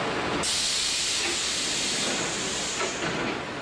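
Compressed air venting from a stationary Shin-Keisei 200 series electric train's air system: a sudden hiss starts about half a second in, runs for about three seconds and fades, with a click near the end.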